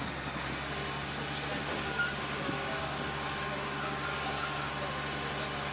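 Steady mechanical hum at a fixed pitch, like an idling engine, unchanging throughout, with a few faint short chirps over it.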